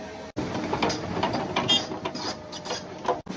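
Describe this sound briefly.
Excavator running with a steady machine tone, heard in a few short spliced clips.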